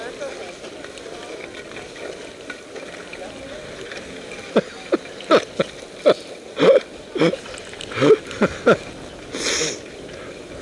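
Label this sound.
skis on snow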